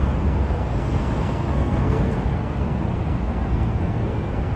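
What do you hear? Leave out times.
Steady city street traffic noise: a continuous low rumble of cars and other vehicles on a busy road.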